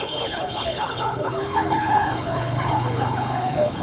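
A motorcycle engine approaching and passing close, its low steady hum growing louder from about a third of the way in, over several people's voices talking in the street.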